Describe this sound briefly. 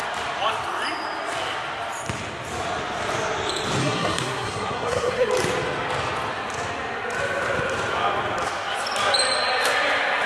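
Basketballs bouncing on a hardwood gym floor during a three-point shooting drill, a series of sharp knocks ringing in the reverberant hall, with indistinct voices under them.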